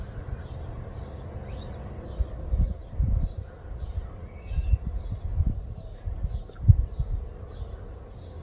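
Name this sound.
blowing breath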